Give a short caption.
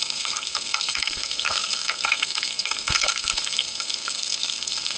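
Underwater crackling.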